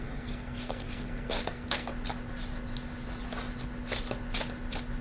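A deck of oracle cards being shuffled by hand: a run of short, crisp card snaps and rustles at irregular intervals.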